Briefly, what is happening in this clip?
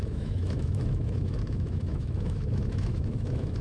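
A car driving on a rough dirt track, heard from inside the cabin: a steady low rumble of engine and tyres, with a few brief knocks from the bumps.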